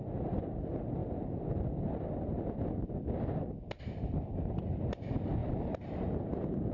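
Wind buffeting the camera microphone, a loud, steady low rumble, with two sharp cracks about four and five seconds in.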